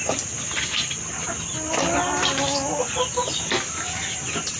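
A hen clucking, a short run of notes about two seconds in, over a steady high chirring of insects, with a few sharp clicks scattered through.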